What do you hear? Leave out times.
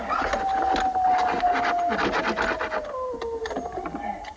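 Animals howling, several long falling howls overlapping one another, mixed with a stretch of dense scratching and scraping, the sound of digging at a wall.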